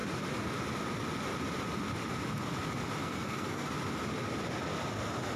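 Swollen, muddy floodwater rushing in a river in spate, a loud steady noise of water with a faint steady high tone beneath it.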